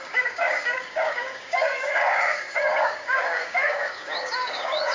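Rabbit-hunting dogs baying in a continuous run of overlapping barks, about two to three a second: the dogs giving voice as they run a rabbit's trail.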